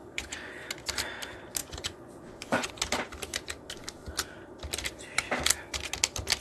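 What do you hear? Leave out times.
Typing on a keyboard: irregular quick clicks and taps.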